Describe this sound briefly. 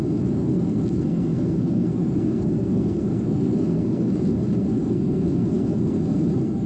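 Steady, loud cabin noise inside a Boeing 737 in flight: the low drone of the jet engines and the rush of air along the fuselage, unchanging throughout.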